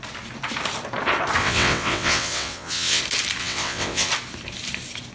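Tracing paper and a paper handout rustling and crinkling as the handout is slid out from under the tracing paper. The crackling comes in uneven bursts and is loudest in the middle.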